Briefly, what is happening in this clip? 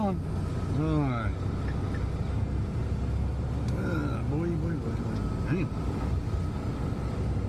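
Semi-truck's diesel engine running with a steady low rumble, heard from inside the cab.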